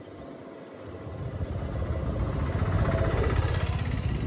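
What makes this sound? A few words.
motor vehicle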